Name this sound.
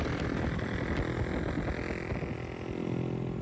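motorcycle engine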